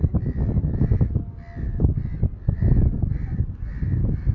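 A steady run of short, harsh bird calls, about two a second, typical of crows cawing, over loud low rumble and buffeting from wind on the microphone.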